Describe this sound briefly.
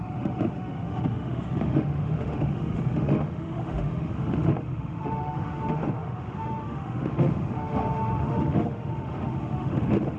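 Car cabin noise while driving on a snow-covered road: a steady low rumble of engine and tyres, with frequent small irregular clicks and knocks. Faint steady tones come and go a couple of times.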